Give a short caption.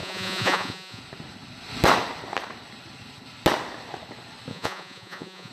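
Ground fountain firework burning on pavement.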